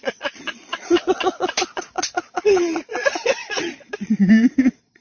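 Men laughing hard in short, broken bursts, with breathy catches and clicky sounds through the first couple of seconds.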